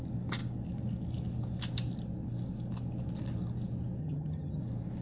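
A person chewing a mouthful of rotisserie chicken close to the microphone, with a few sharp wet mouth clicks. A steady low hum runs underneath.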